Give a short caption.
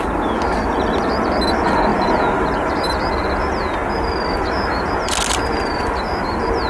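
Steady distant rumble of an Airbus A330 jet airliner on final approach, with small birds chirping throughout.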